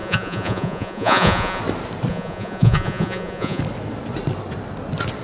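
Badminton rally: a sharp racket strike on the shuttlecock about half a second in, with a dull thump near the middle and lighter clicks of footwork on the court.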